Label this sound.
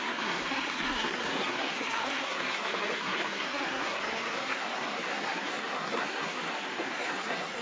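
stream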